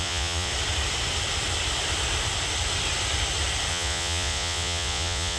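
Steady outdoor background noise: a low, fluttering rumble with an even hiss over it and no distinct events.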